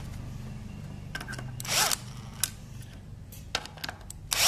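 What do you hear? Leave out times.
Tekiro 20 V brushless cordless impact driver running in reverse, backing screws out of hardwood one after another. Its motor gives a low, steady drone, broken by about five short, loud bursts.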